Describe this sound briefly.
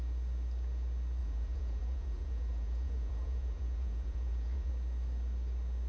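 Steady low hum with a faint constant hiss over it; no speech.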